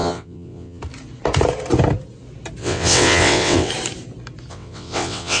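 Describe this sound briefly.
Unboxing handling noise: hands pulling parts out of a styrofoam packaging insert.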